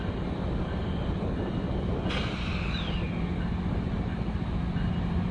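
Union Pacific diesel locomotives hauling a double-stack intermodal train past, a steady low engine drone over the noise of the train rolling on the rails. A sudden hiss cuts in about two seconds in, with a brief falling squeal.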